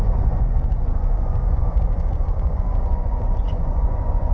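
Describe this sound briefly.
Steady low rumble of a 1999 Subaru Forester's flat-four engine heard from the cab, running on only two cylinders after a coil-pack failure.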